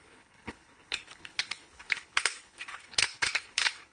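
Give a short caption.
Large plastic toy bricks and vehicle parts clicking and clattering as they are handled and snapped together, in irregular clusters of quick clicks.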